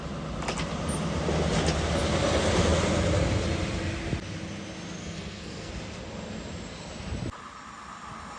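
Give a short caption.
A single locomotive running light along the rails: a rumble and low hum of its running gear that builds as it approaches.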